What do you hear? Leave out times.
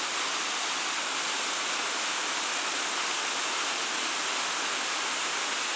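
Waterfall cascading down a cliff face and splashing into the water at its foot: a steady, even rush of falling water.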